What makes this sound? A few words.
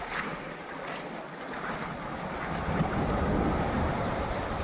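waves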